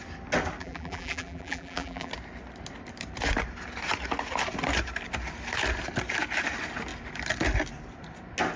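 Cardboard backing card and clear plastic blister of a Hot Wheels pack being torn open by hand, giving irregular crackles and sharp clicks.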